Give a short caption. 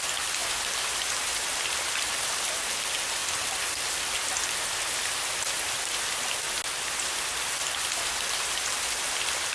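Steady rain falling, with fine scattered drop taps through it.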